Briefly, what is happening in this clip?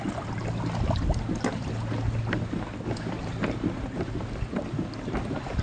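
Kayak paddle strokes: the blade dipping and pulling through the water with scattered drips and small splashes, and water sloshing at the hull. Some wind noise on the microphone runs underneath.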